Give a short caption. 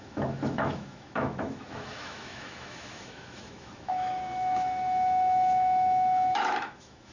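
Plaster slip-casting mold and wooden sticks being handled on a slip bucket: a few knocks and clatters of wood and plaster against the bucket.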